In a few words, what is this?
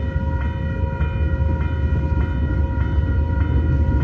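level crossing bell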